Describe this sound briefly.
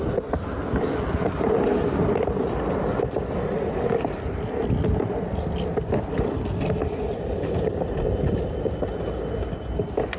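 Skateboard rolling on concrete pavement: a steady wheel rumble broken by sharp clacks at irregular intervals.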